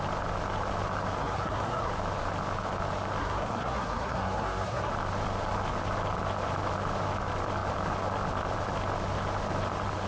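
Steady hiss and low hum of an old optical film soundtrack, with no other sound standing out.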